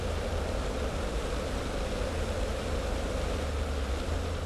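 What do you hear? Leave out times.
Triumph Street Scrambler 900's parallel-twin engine running through its Zard aftermarket exhaust while riding, the revs rising and falling through the corners over a heavy low rush of wind on the bike-mounted microphone.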